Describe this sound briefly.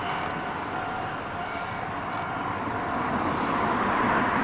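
Ohmi Railway 900-series electric train rolling slowly in and stopping alongside another electric train at the platform, with a steady mechanical hum.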